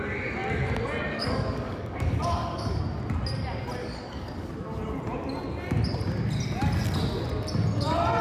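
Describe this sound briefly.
Basketball being dribbled on a hardwood court in a large gymnasium during live play, repeated knocks of the ball, with players and spectators calling out.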